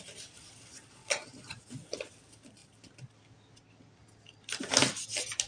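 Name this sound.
paper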